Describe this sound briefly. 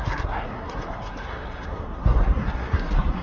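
Wind buffeting the microphone of a camera on a moving bicycle: low rumbling gusts that rise and fall.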